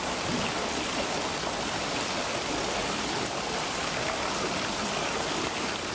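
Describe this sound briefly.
Steady rush of running water.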